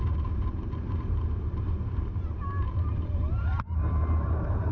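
Jet boat running at speed over open water: a steady low engine rumble under rushing wind and spray, with a whine that wavers in pitch in the second half and a short break about four seconds in.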